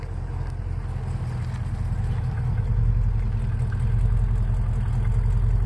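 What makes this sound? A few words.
car engine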